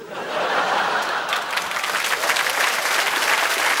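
Large studio audience applauding, swelling over the first second and then holding steady.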